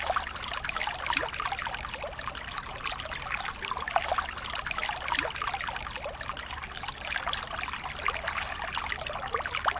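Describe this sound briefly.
Small stream of water trickling down over rocks into a shallow pool: a steady babble of many tiny splashes.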